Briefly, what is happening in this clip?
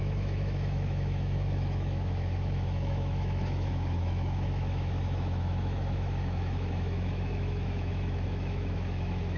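Small crawler bulldozer's diesel engine running steadily while the machine works, pushing loose soil.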